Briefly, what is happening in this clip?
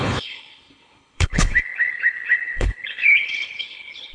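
Sharp clicks and taps of tiny clay bricks being set down and stacked one at a time, about a dozen separate knocks. Short high chirping sounds come between them.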